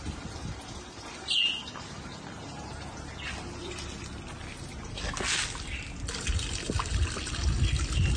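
Water pouring and splashing in a drain pit from a high-pressure drain-jetting hose, getting louder about four and a half seconds in. A bird chirps once near the start.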